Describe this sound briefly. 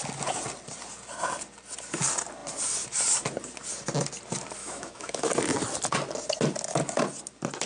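Paper rustling and crinkling in irregular bursts as hands press and smooth decoupage paper onto a ring binder, with a few sharp clicks and knocks in between.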